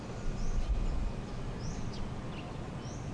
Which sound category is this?
Soundscapes > Urban